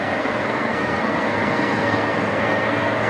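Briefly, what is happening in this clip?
Film snow-effect cannon blowing artificial snow.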